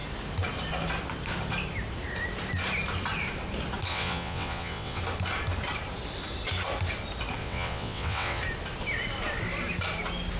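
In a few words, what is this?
gym equipment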